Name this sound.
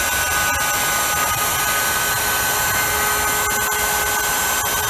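CNC router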